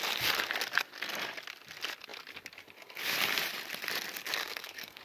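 Plastic bag and foil snack packets crinkling as they are handled and rummaged through, in two spells with a short lull between.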